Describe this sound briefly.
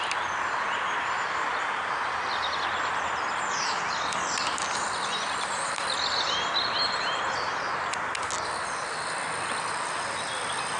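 Small songbirds chirping and singing in short high phrases over a steady outdoor background hiss.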